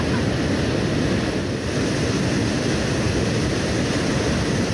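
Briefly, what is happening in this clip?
Small waterfall pouring into a rocky plunge pool: a loud, steady rush of white water close by.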